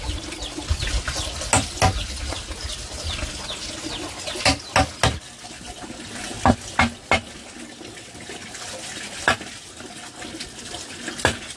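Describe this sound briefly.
Wooden block used as a mallet striking a chisel into a bamboo tube to cut a hole: sharp knocks, singly or in quick runs of up to five, with pauses between.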